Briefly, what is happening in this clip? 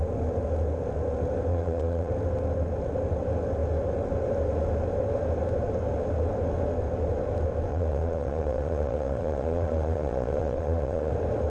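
Wind buffeting the microphone of a bicycle-mounted GoPro while riding, a steady low rumble, over a steady hum of road noise.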